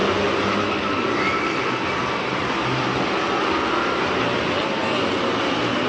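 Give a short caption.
Motorcycle and car engines running continuously as they circle the vertical wooden wall of a well-of-death stunt drum, a loud, steady din.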